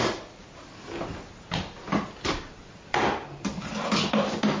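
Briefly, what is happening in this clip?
Hair tools (hair dryers, brushes and styling irons) clattering and knocking against each other and the wooden drawer as they are rummaged through and lifted out, one set down on the countertop.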